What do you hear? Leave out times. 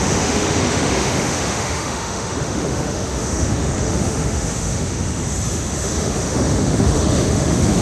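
Ocean surf washing on the beach, swelling and easing, with wind blowing on the microphone.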